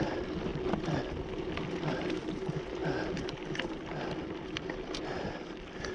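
Mountain bike rolling down a dry dirt singletrack: a steady rush of wind and tyre noise, with the bike rattling in scattered sharp clicks over the bumps.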